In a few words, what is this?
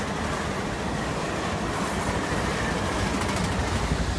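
passenger train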